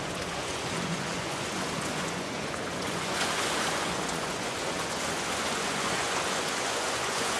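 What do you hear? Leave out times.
Motor yachts running past at speed: the rush of their bow spray and churning wake swells and fades several times as the boats go by, with wind on the microphone. A faint low engine hum sits under the water noise in the later part.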